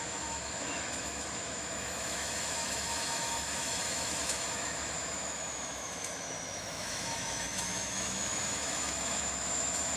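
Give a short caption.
EMD diesel locomotives, two SD40-2s and a GP35M, rumbling at low power as a slow freight train approaches.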